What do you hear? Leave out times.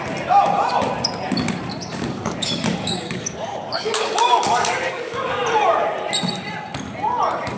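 A basketball bouncing on a hardwood gym floor, with a sharp knock now and then, under the echoing voices of players and spectators in the gym.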